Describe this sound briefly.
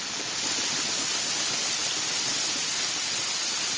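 Sleet and rain falling steadily on the leaves and ground of a forest, a dense even patter of drops.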